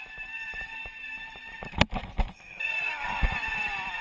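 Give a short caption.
Mountain bike riding fast down a rough dirt singletrack: the bike rattling and thumping over bumps.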